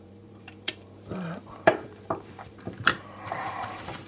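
Flush side cutters snipping off excess component leads on a perfboard: a few sharp clicks about a second apart, the loudest about two and three seconds in.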